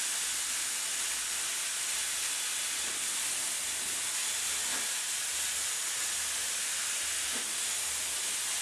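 Dyson Supersonic hair dryer and Dyson Airwrap blowing together on wet hair: a steady, loud rush of air with an uneven low rumble underneath.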